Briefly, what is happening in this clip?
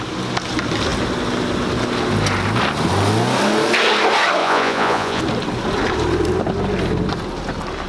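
Lifted Subaru Forester's flat-four engine pulling the car slowly over rough trail ground.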